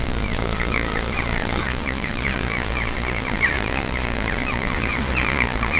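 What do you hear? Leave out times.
Small birds chirping and twittering continuously, many short quick falling chirps, faint.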